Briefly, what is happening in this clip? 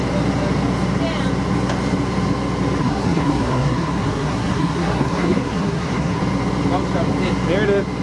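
A boat's engine running under way with a steady drone.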